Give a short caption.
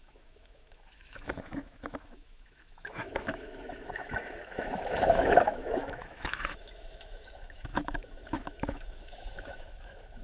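Muffled underwater sound from scuba divers.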